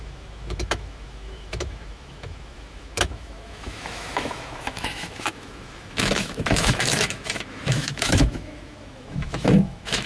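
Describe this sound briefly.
Clicks, knocks and light rattles of a Mahindra XUV300's plastic interior fittings being handled inside the car's cabin.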